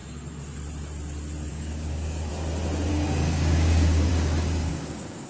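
A motor vehicle passing by: its engine grows louder to a peak about four seconds in, then fades away.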